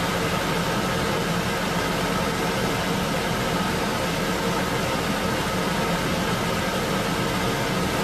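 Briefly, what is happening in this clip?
Beef fat pieces simmering and bubbling in a wok of cloudy liquid as the tallow renders: a steady, even sound over a faint constant hum.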